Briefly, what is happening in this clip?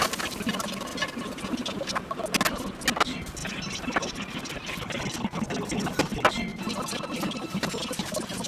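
Yakisoba noodles and pork sizzling in a hot frying pan as they are stir-fried.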